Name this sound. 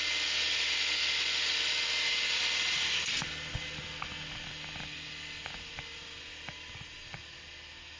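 skid steer engine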